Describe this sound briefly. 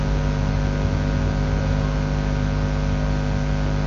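Steady electrical mains hum made of many fixed tones, over an even hiss, unchanging throughout; no tool sounds stand out above it.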